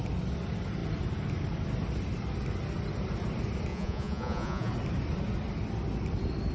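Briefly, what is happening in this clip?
Steady rumble of road and engine noise from a moving vehicle, with wind rushing over the microphone.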